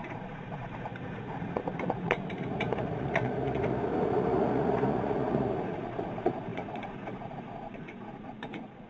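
Ratchet wrench clicking in short bursts as it tightens the front brake caliper bolts of a 2013 Nissan Versa, over a rushing background noise that swells about halfway through and fades.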